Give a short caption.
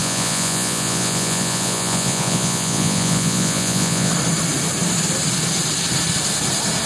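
German Air Force F-4F Phantom II's twin J79 turbojets running at taxi power as the jet rolls past.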